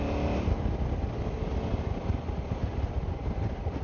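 KTM 990 SMT's V-twin engine rising in pitch as the bike accelerates, fading after about half a second into a steady low rumble of wind buffeting the microphone while riding.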